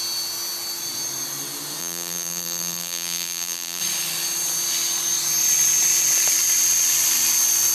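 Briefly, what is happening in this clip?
Align T-Rex 450 Pro electric RC helicopter flying: the steady high whine of its brushless motor and gears over the rotor blades. It fades as the helicopter climbs away.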